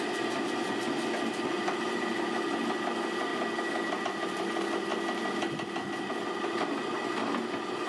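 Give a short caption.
Electric bakery mixer running steadily, its beater whipping cream in a large aluminium bowl: a constant motor hum with a steady whine over it.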